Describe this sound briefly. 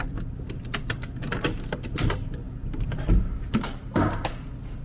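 A metal door's lever handle and latch clicking as the door is unlatched and swung open.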